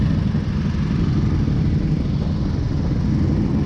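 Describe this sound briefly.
Motorcycle engines running steadily at cruising speed, heard from the seat of a touring motorcycle riding in a large group of bikes, with a deep continuous rumble.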